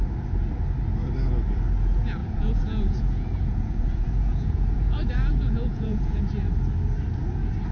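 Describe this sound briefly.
Steady low rumble of city traffic noise, with people's voices breaking in now and then.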